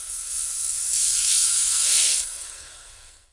water sea spray H06
A hose spray nozzle spraying while passing the mic. Can be used as sweetener for sea spray hitting the deck of a ship.
hose, sea-spray, ship, nozzle, water, spray